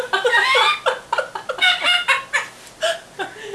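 Laughter, strings of short repeated 'ha' sounds, dying down about two seconds in.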